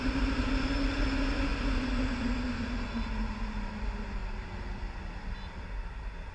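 Wind rushing and buffeting over an action camera's microphone during a tandem paraglider flight, with a deep rumble. A steady hum sits under it, sinks slightly in pitch and fades about halfway through.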